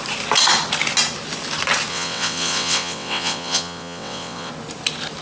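Gold glitter cardstock cutouts being handled and laid down on a velvet cushion. A sharp papery rustle about half a second in, then a few softer rustles and taps.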